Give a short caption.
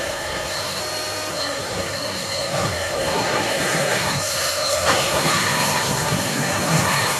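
Corded stick vacuum cleaner running continuously over a shaggy carpet, a steady motor whine over a dense rush of suction, its loudness swelling and easing.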